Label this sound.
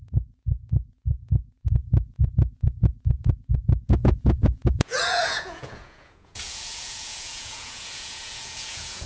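heartbeat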